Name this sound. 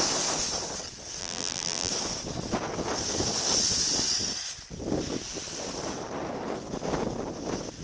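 skis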